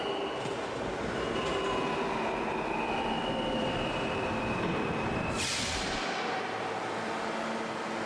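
New York City subway train running through the station: a steady loud rumble with high-pitched wheel squeal tones coming and going. A sharp burst of hiss comes about five and a half seconds in and fades within a second.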